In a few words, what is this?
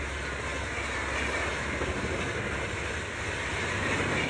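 passenger train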